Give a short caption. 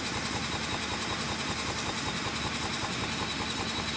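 A cordless drill spins the Atco Standard lawn mower's Villiers engine over by its flywheel nut, making a steady fast churn of drill motor and turning engine.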